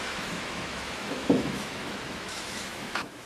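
A wooden picture frame being handled against a wall over a steady hiss: one knock a little before halfway, the loudest sound, and a sharp click near the end.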